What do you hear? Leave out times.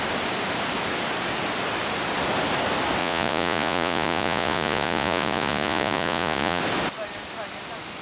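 Small forest waterfalls and cascades pouring over rocks.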